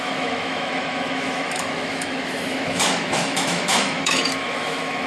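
Two-stage gas furnace's draft inducer motor running with a steady hum during pre-purge, before the burners light. A few short clicks and knocks come between about three and four and a half seconds in.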